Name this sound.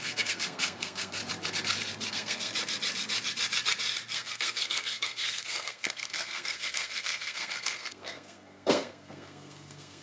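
rotary tool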